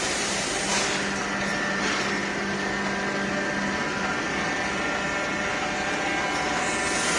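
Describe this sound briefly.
Plastic injection moulding machines running on the shop floor.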